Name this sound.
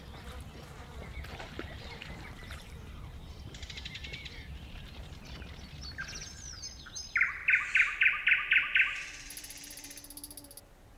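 bird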